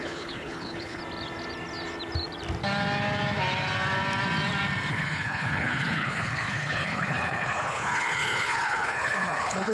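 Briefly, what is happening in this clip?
Radio-controlled aerobatic propeller plane flying overhead, its motor and propeller note rising and falling in pitch as it manoeuvres and passes by.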